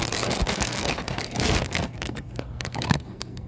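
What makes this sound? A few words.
handling noise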